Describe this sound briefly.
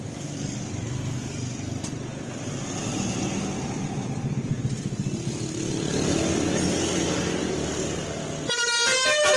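Road traffic passing.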